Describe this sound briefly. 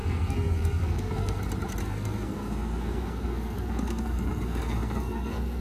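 Komatsu D31PX bulldozer's diesel engine running under load, a heavy low drone with scattered clanks and clicks from the machine at work.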